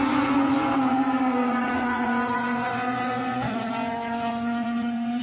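Classic touring cars' engines running hard at high revs as the cars race past, with a short break and step in the engine note about three and a half seconds in.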